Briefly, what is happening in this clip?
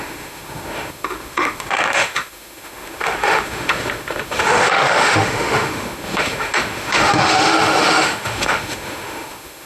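A small flat-blade screwdriver pushing in and prying the plastic retaining tabs of a Saab 9-3 ICM2 radio unit, with irregular plastic clicks, scraping and knocks as the faceplate is worked loose from the backplate.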